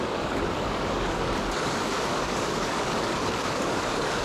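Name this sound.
river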